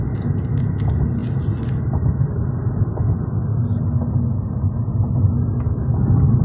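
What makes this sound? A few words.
car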